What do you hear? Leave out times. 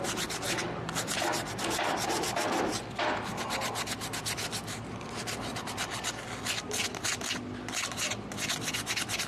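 Irregular rubbing and scraping strokes as the copper commutator of a power window motor's armature is scrubbed clean by hand. The grease being removed may be what kept current from the carbon brushes reaching the windings.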